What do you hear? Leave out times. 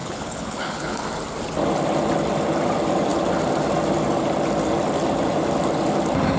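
Heavy diesel truck engines running steadily, heard over a few abrupt cuts.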